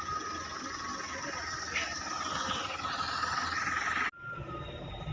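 Hyundai Xcent's freshly overhauled diesel engine idling steadily, with a constant high tone over the engine noise. About four seconds in it cuts abruptly to the low rumble of the car driving, heard from inside the cabin.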